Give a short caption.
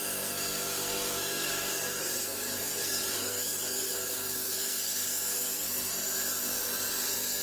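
Electric stone saw running steadily as it cuts through a rock nodule, a continuous grinding over a motor hum.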